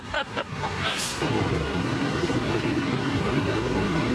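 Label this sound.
wind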